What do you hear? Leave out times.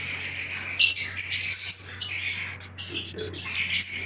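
A room of caged red-rumped parrots and ringneck parakeets chirping and calling.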